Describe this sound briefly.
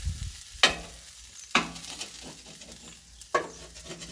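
A rolling pizza cutter cutting through a crisp tortilla-crust pizza and scraping on a steel flat-top griddle, giving about seven sharp clacks at irregular intervals over a faint steady sizzle from the still-hot griddle.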